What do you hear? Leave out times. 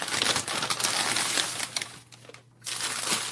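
Brown packing paper crinkling and rustling as an item is unwrapped by hand.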